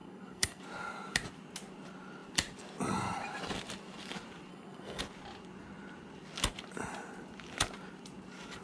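Carving knife cutting into a wooden carving blank, each stroke snapping off a chip with a sharp click, about six over the span, with a brief louder rustle about a third of the way in.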